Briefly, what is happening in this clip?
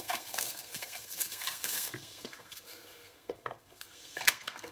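Packaging being handled: a soft wrap rustling and crinkling while a hard plastic charger and its cardboard box click and knock. The busiest handling is in the first two-thirds.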